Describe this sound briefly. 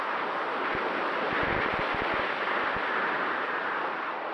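Rush of air over a Mini Talon plane in powered flight, heard on its onboard camera's microphone, with low wind buffeting thumps on the mic now and then. Under it, a faint steady tone from the electric motor and propeller running under power.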